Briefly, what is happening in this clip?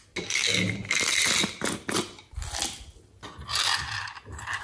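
Glitter and small beads shaken and poured from small plastic jars into a glass dish, with plastic clicks and rattles of the containers being handled. The sound comes in irregular bursts with short pauses.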